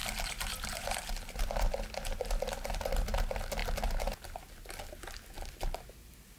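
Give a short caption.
Wire balloon whisk beating egg yolks and sugar in a glass bowl: rapid, continuous scraping and light clinking of the wires against the glass.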